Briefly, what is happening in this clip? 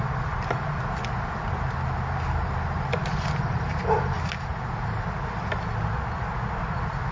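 Small red potatoes being picked out of loose potting mix and dropped one by one into a plastic pot, giving a few light knocks and taps, over a steady low background rumble.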